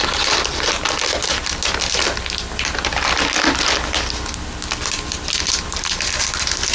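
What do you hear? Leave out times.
Plastic wrappers of individually wrapped gummy candies crinkling and tearing as they are opened.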